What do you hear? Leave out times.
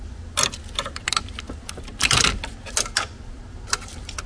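Hand tools and loose interior parts being handled during a dash teardown.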